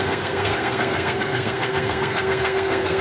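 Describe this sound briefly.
A machine running steadily.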